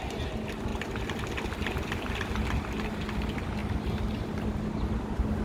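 City street ambience: a continuous low rumble of traffic with distant voices. A steady low hum sets in about half a second in and holds.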